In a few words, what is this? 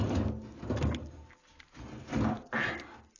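wood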